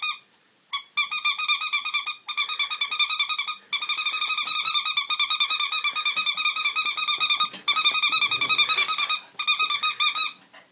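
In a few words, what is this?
rubber duck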